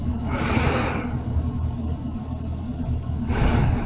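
A woman breathing slowly and softly close to the microphone, as in sleep: two faint breaths about three seconds apart.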